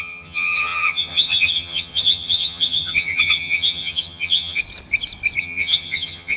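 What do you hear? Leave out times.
A pair of bald eagles calling: a string of high, falling chittering calls.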